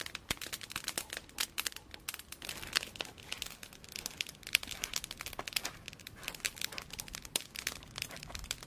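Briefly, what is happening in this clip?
Campfire of small dry sticks crackling, a dense irregular stream of sharp snaps with a few louder pops.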